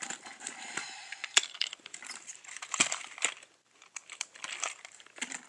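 Plastic toy trains and track pieces handled close to the microphone: irregular clicks, knocks and rustling.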